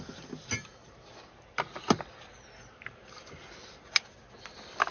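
A handful of sharp plastic clicks and knocks as a Keurig single-serve coffee maker is loaded: the lid handle is lifted and pressed shut, and a mug is set on the drip tray.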